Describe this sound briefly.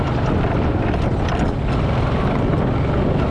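ATV engine running as a steady low drone while the machine drives along a rough grassy trail, with wind rumble on the microphone.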